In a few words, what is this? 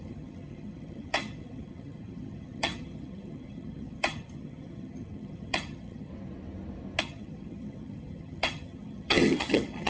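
metronome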